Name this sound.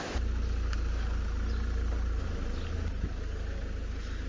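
car engine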